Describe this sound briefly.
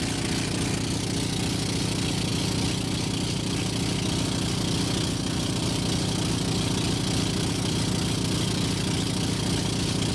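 Engine of a bamboo-outrigger boat running steadily at full throttle with a fast low throb, the boat at its top speed of about 24 km/h.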